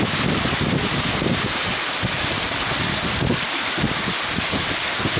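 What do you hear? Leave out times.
Wind buffeting the microphone, irregular low rumbles and thumps over a steady hiss.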